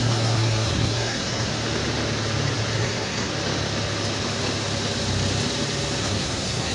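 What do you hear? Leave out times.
Tractor engine running steadily, a low hum that shifts slightly in pitch now and then, under a steady hiss.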